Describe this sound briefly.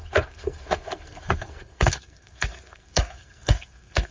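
A pick striking stony earth over and over.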